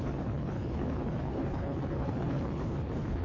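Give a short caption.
Jet airliner cabin noise: the engines and the rushing airflow of a plane climbing after takeoff, heard from a window seat as a loud, steady noise with a low hum.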